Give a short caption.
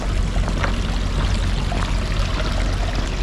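Water running steadily, with a few faint footsteps on pavement.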